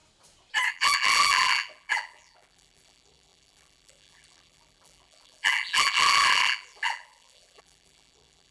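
Red junglefowl rooster crowing twice, about five seconds apart. Each crow is loud, short and broken into a few segments, lasting about a second and a half. It is a decoy cock's crow of the kind used to call wild junglefowl.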